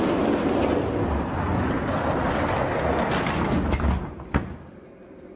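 Die-cast Hot Wheels monster trucks rolling fast down an orange plastic track, a loud rattling rumble of plastic wheels on the track joints. The rumble fades about four seconds in, when a single sharp clack marks the trucks reaching the finish.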